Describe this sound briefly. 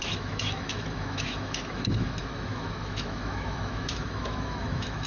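Hand vegetable peeler scraping the skin off a raw potato in short, quick strokes, with a few louder knocks on the cutting board.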